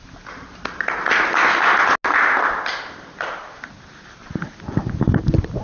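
A short round of applause that builds and fades away over about three seconds. About four and a half seconds in come a run of knocks and rustles from a handheld microphone being handled.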